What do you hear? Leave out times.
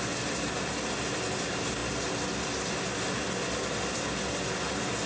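Shower running steadily: an even hiss of spraying water that does not change.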